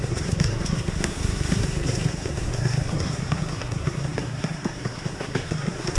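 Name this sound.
motorcycle engine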